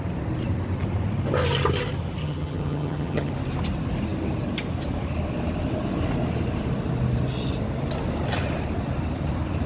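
Steady low engine hum, with a few light metallic clicks and a knock about one and a half seconds in.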